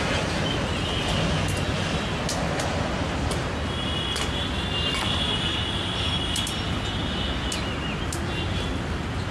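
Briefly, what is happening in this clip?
Outdoor street ambience: a steady traffic hum, with a dozen or so sharp clinks scattered through it from steel cooking pots and lids being handled.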